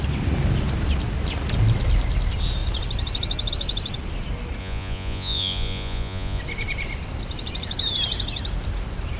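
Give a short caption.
Slate-colored dark-eyed junco singing.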